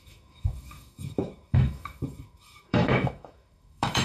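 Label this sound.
food preparation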